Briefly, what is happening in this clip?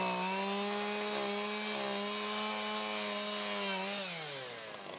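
Chainsaw cutting into a wooden carving, the engine revved up and let back down again and again.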